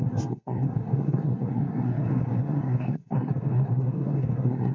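Loud, steady rumbling noise carried over a phone video call, cutting out abruptly twice for a split second.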